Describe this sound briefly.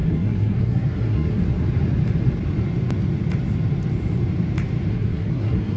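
Jet airliner cabin noise heard from a window seat: a steady low rumble of engines and airflow.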